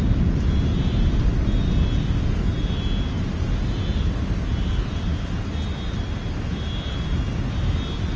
W 135th St, New York, NY, USA - Harlem Thunder
Louder than usual thunder (due to a thermal inversion condition) triggers distant car alarms during a quiet morning in Central Harlem, NYC. Raining and ~52 degrees F. Tascam Portacapture X8, X-Y internal mics facing north out 2nd floor apartment window, Gutmann windscreen, Gitzo tripod. Normalized to -23 LUFS using DaVinci Resolve Fairlight.